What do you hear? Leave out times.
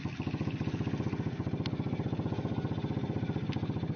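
Small boat engine running steadily, a fast even chugging.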